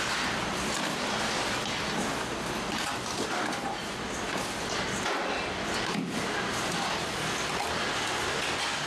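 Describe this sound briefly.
Metal spoon and stainless steel bowls clinking and knocking repeatedly as batter mix is scooped and stirred, over a busy background of voices.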